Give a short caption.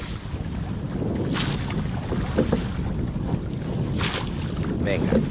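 Llaüt rowing boat being rowed at a steady stroke.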